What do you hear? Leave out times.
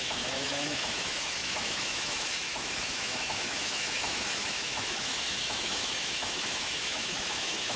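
Vintage horizontal single-cylinder stationary gas engine running steadily: a dense, even mechanical clatter with a hiss over it.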